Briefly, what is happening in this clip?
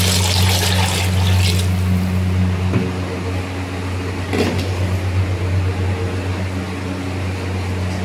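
Water being poured and splashing into a cooking pot of fried potatoes and masala.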